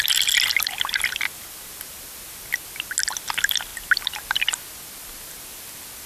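Water bubbling and crackling around a Water Wolf underwater camera, in two short spells: one at the start, and another from about two and a half seconds in to about four and a half seconds in. A steady faint hiss runs underneath.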